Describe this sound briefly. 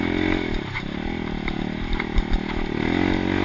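Dirt bike engine revving up and down as it is ridden, the pitch repeatedly climbing and dropping with throttle and gear changes.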